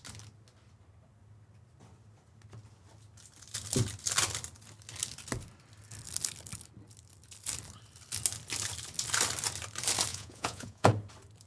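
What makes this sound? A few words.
card pack wrapper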